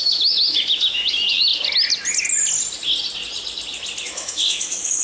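Small birds chirping and twittering in quick runs of short, high notes, thinning out in the middle and picking up again near the end.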